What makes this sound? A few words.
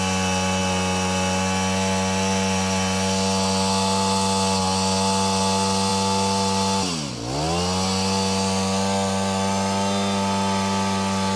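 brush cutter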